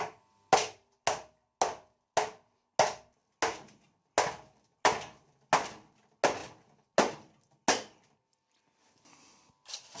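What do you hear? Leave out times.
The casing of an electric storage water heater being broken apart to take off its top and bottom.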